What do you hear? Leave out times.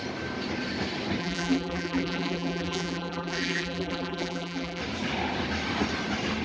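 Freight train of covered hopper cars rolling past close by: a steady noise of steel wheels on rail, with scattered clicks and a few brief high squeals from the wheels.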